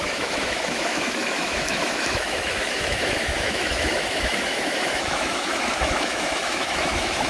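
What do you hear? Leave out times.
Shallow river running over stones: a steady rush of flowing water.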